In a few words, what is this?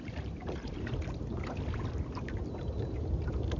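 water lapping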